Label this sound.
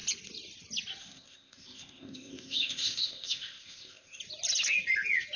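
house sparrow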